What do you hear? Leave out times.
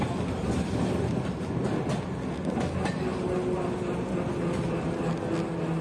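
A 1987 KTM-5 (71-605) tram running along the track, heard from inside the passenger cabin: a steady low rumble of the running gear with wheels clicking over rail joints.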